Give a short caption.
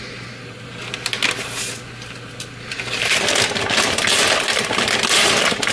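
Kitchen cooking sounds: a pot of water at the boil as dry linguine goes in, with a faint sizzle and small clicks.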